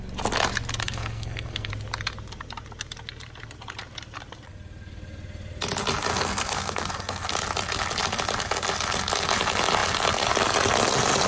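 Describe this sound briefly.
Car tyre rolling over and crushing brittle things over a low rumble.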